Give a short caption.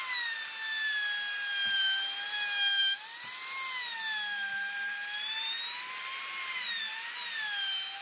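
Handheld trim router cutting wood: a high motor whine whose pitch repeatedly sags and recovers as the bit bites into the wood.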